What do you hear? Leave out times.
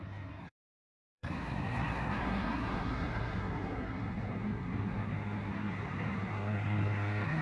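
Motor vehicle engines droning as traffic passes on a street.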